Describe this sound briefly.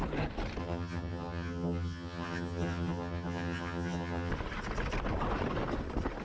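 Wind buffeting the microphone of a mountain bike descending a dirt trail, with tyre rumble and frequent rattling clicks and knocks as the bike runs over bumps and roots.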